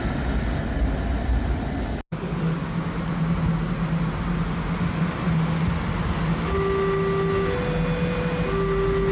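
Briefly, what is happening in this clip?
Berlin S-Bahn electric train pulling along the platform, its traction motors whining up in pitch as it accelerates.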